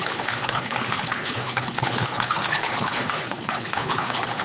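Wire whisk beating a foamy liquid of milk, water, oil, egg and yeast in a plastic bowl to mix in the salt: rapid, even splashing with quick clicks of the wires against the bowl.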